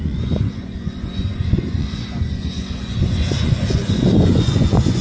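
Single turbofan engine of an L-39 Albatros jet trainer whining as it flies past overhead, growing louder in the second half.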